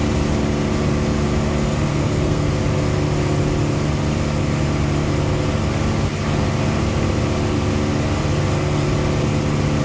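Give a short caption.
Passenger boat's engine running at a steady pitch, heard on board during the crossing, over a constant rushing noise.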